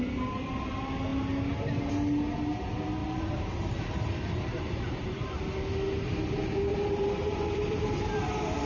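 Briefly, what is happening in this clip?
Eastern Railway EMU local train accelerating past, its electric traction motors whining in several tones that climb steadily in pitch over the rails' rumble.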